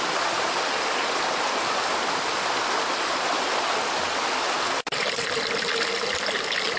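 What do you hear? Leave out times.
Shallow stream running over rocks.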